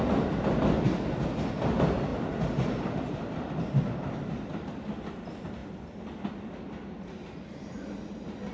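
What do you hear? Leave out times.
Keio Line electric train pulling away.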